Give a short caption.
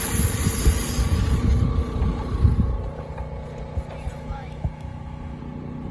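A 1/8 or 1/7 scale RC car launching at full throttle up a sand dune.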